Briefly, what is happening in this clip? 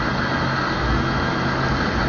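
Steady hum of the space station module's ventilation fans and equipment, an even whir with a low drone underneath.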